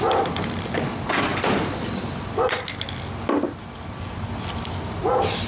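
A few separate knocks and clicks as spray cans and pumpkins are handled on a table, then an aerosol spray-paint can starts hissing about five and a half seconds in.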